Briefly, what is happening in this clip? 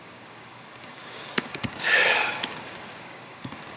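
Computer keyboard being typed on: sparse, irregular key clicks.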